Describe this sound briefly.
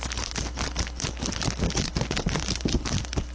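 Jjolbyeong Snack packaging crinkling and crackling with many small clicks as it is opened, over a steady low electrical hum.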